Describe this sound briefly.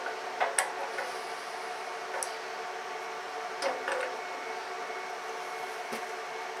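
Adjustable spanner working a fitting on an air compressor's gauge panel, giving a handful of sharp metallic clicks as the spanner is set on and turned. A steady hum runs underneath.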